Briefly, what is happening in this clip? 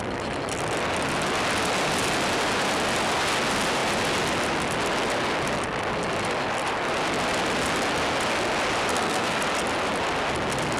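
Motor and wind noise picked up by a small camera on a model airplane in flight.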